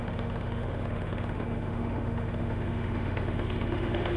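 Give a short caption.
Robinson R22 helicopter's piston engine and rotor drawing closer, a steady hum that grows steadily louder.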